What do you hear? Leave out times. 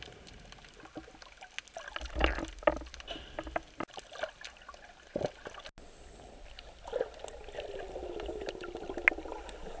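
Underwater sound from a camera carried by a swimming freediver: a low, muffled rumble and gurgle of water that swells and fades, with many scattered sharp clicks and knocks.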